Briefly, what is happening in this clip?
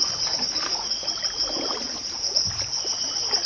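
Library swamp ambience: a steady high insect drone.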